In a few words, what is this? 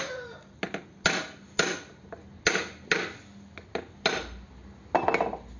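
hammer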